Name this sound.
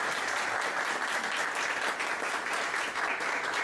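applause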